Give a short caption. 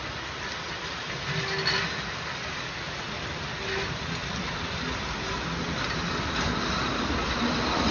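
Metre-gauge MOB BCFe 4/4 No. 11 electric railcar and its trailer coach passing close by.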